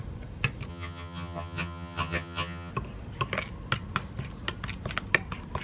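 A metal spoon clinking against a ceramic bowl while beating a runny egg mixture: quick, irregular clinks, several a second.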